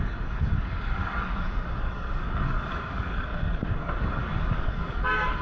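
A single short car horn toot about two-thirds of the way in, over a steady low rumble of city traffic. A brief low thump comes about three and a half seconds in.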